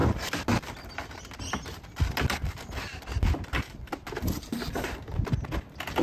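PVC fence slat toppers clicking into the hollow PVC top rail as it is pressed down by hand: a string of irregular sharp clicks and light knocks.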